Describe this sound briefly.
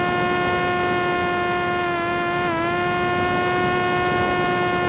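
Parrot Disco's electric motor and rear pusher propeller whining in cruise, a steady pitched drone.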